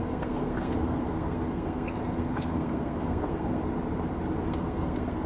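A person quietly chewing a mouthful of banana cream tart, with a few faint clicks, over a steady low hum.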